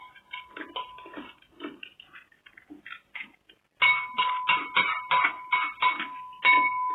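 Eating sounds: a spoon clicking and scraping against a plate, with chewing clicks. The clicks are irregular, sparse and quiet at first, then denser and louder from about four seconds in, with a faint steady tone under them.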